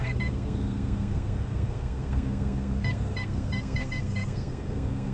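Key-press beeps from a Humminbird 898c SI side-imaging sonar unit as its buttons are pressed to move the cursor: a quick run of about four short high beeps at the start, then a second run of about seven beeps about three seconds in.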